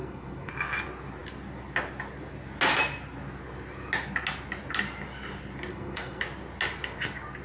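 A spoon clinking and scraping against a small bowl as spice powders are stirred with a little water into a masala paste. Scattered light taps, with a louder clink about two and a half seconds in.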